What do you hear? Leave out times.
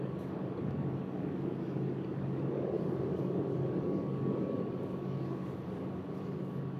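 Boeing AH-64 Apache helicopters approaching in a flyover.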